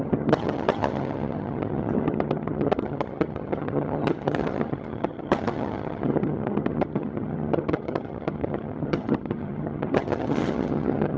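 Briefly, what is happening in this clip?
Many fireworks and firecrackers going off across a city at once: a dense, unbroken crackle of sharp bangs and pops overlapping one another.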